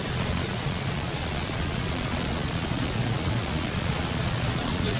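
Steady, fairly loud hiss of background noise with a low rumble underneath, and a few faint high squeaks near the end.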